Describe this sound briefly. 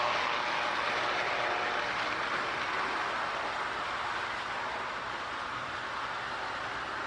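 Marx tinplate model train running on tinplate track: the E7-motored boxcab's gearing and wheels give a steady whir and rattle on the rails.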